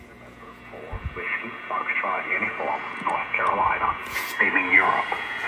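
Indistinct talking with a thin, narrow sound, over a faint steady hum; two low thumps come in the first second or so.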